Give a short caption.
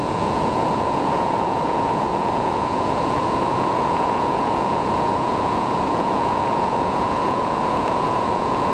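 Aerotow: wind rushing over the microphone, with the tow plane's engine droning at a steady high pitch.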